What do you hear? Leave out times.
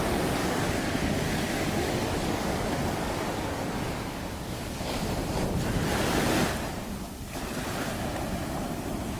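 Ocean surf breaking and washing up the sand.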